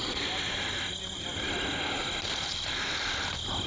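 Steady high-pitched trilling of field insects, with one sharp snap about two and a half seconds in as an apple is pulled off a wild apple tree.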